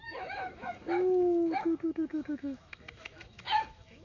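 A brindle Phu Quoc Ridgeback puppy, about two and a half months old, calling out: a rough bark, then a held whining note that breaks into a quick run of short yelps, and a sharp yip near the end. A few light clicks fall between.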